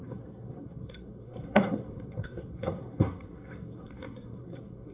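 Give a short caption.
A metal spoon clinking and scraping against a ceramic bowl, a dozen or so separate clinks that ring briefly, with chewing between them. A faint steady hum runs underneath.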